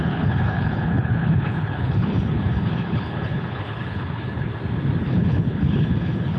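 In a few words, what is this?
diesel railcar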